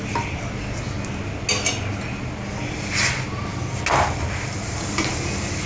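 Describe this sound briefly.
Kitchen utensils clinking and knocking against a tawa while a paratha is cooked and turned: a few light clinks.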